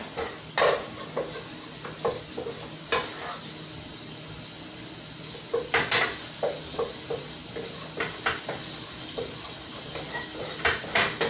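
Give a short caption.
Wooden spoon stirring a flour-and-oil roux in a stainless steel pot, with irregular clicks and knocks of the spoon against the pot over a steady faint sizzle as the roux cooks toward a nut-brown colour.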